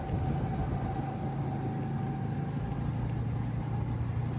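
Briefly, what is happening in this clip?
Go-kart's small engine running at speed right under the driver, its pitch rising and falling slightly through the corners, over a steady rush of road noise.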